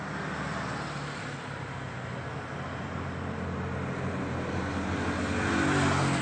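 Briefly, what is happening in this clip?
Road traffic.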